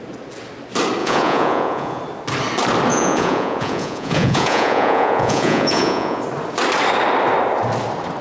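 Squash rally: a series of sharp smacks as the ball is struck by rackets and hits the walls, each ringing out in the court's hard echo. Short squeaks of sneakers on the wooden floor come in between.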